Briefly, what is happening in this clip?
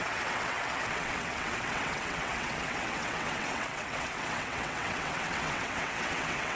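Heavy rain pouring steadily onto wet ground and standing water, a dense even hiss, with a few sharper drop hits late on.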